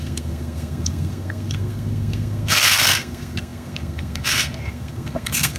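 Metal spoon scraping and spreading pizza sauce over dough on a foil-lined pan: four short scraping strokes, the loudest about two and a half seconds in.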